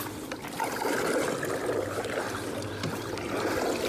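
Water sloshing and splashing against a canoe, mixed with muffled rubbing and a few light knocks.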